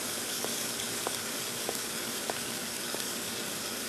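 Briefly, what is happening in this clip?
Tap running into a stainless steel sink during dishwashing, a steady rush of water that starts abruptly, with scattered faint clicks over it.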